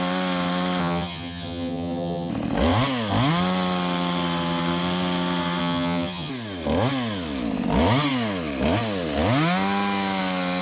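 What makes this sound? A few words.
chainsaw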